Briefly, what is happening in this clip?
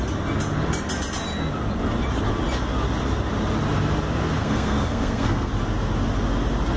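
Mercedes-Benz OF-1721L BlueTec 5 city bus running in traffic, with engine and road noise heard from on board; the engine note shifts in pitch as the bus changes speed.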